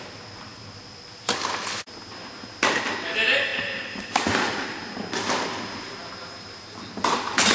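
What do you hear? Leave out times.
Tennis rackets hitting a ball back and forth in a fast volley exchange, each strike sharp with a short echo off the hall.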